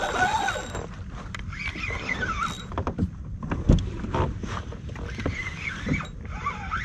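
Sounds of a fishing kayak on the water: a few sharp knocks, the loudest about four seconds in, over a low rumbling haze, with short wavering high squeaks now and then.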